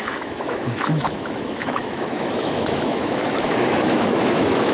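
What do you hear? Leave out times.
Small waves washing over a shallow coral reef flat, with scattered short splashes and clicks.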